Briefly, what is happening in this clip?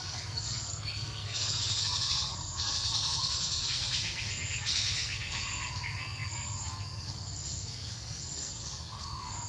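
Outdoor birds and insects.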